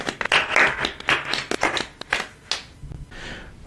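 Scattered hand claps, a dozen or so at an irregular pace, dying away after about three seconds.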